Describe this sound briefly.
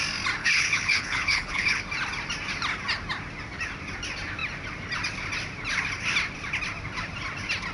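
A large flock of crows flying overhead, many birds cawing at once in a dense, unbroken chorus.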